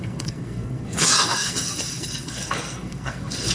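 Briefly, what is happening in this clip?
Stifled laughter.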